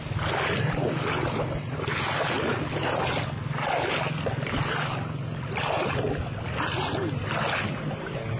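Shallow river water splashing over and over, about once a second, over a steady low hum.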